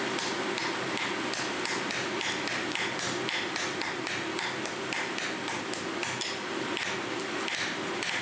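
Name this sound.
hammer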